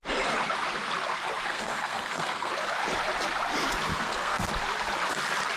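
Shallow forest stream trickling and babbling steadily over rocks.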